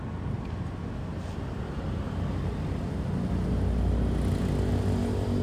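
Road traffic noise: a steady low engine rumble with a hum in it, growing a little louder in the second half.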